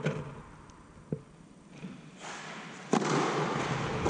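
Tennis serve on a clay court: a few light knocks as the ball is bounced before the serve, then one sharp crack of the racket striking the ball about three seconds in. A steady rushing noise rises from about two and a half seconds in and runs under the strike.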